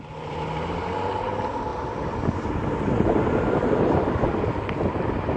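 A car driving along the road: engine running steadily under a rush of wind over the microphone, building up in the first second and then holding level.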